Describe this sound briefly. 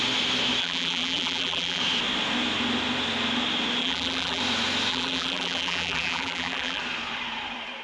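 Belt grinder running.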